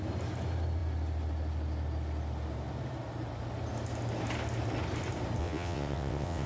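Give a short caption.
Cabin noise inside a 2014 New Flyer XDE60 diesel-electric hybrid articulated bus: a steady, loud low drone from the engine and driveline, its pitch shifting slightly a few times, with a few brief rattles of the interior fittings.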